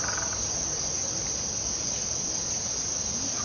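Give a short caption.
Steady, high-pitched chorus of autumn crickets.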